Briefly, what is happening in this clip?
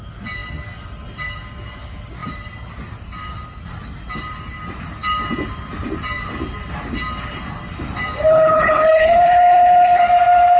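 Strasburg Rail Road No. 89's shrill former Pennsylvania Railroad banshee steam whistle blowing two long blasts, a short one and a final long one: the grade-crossing signal, each note sliding up in pitch as it opens. The 2-6-0 steam locomotive is pulling its train out, and quieter running and knocking of the train come before and after the whistle.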